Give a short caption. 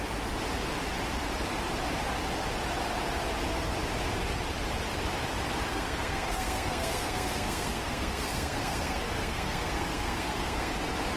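Fast-flowing stream rushing over rocks in rapids: a loud, steady wash of white water.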